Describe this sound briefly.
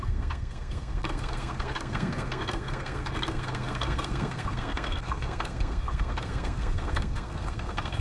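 Antique single-cylinder hit-and-miss gas engine running, its heavy flywheels turning, with repeated sharp knocks from its firing strokes and ignitor and valve gear over a steady low rumble.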